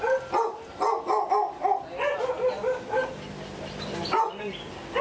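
Dogs barking in quick succession, several short barks a second, with more than one bark pitch overlapping.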